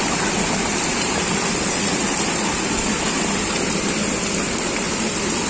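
Steady rain falling, an even hiss of rain.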